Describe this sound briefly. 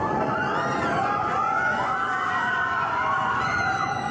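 Steel flying roller coaster running along its track, a continuous rumbling roar, with its riders screaming throughout in many overlapping wavering voices.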